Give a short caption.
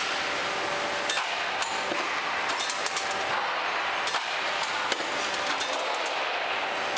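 CNC angle punching line running.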